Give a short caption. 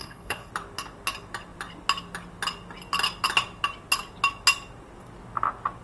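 Metal spoon clinking against a small ceramic bowl while minced aromatics are scraped and tapped out of it.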